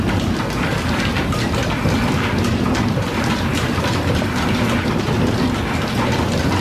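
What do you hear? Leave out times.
Belt-driven milling machine taking an angled cut in metal with an end mill: a steady, dense chattering of the cutter over the running of the line shaft and flat belts that drive it.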